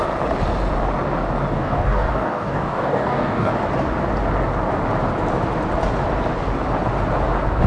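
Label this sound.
wind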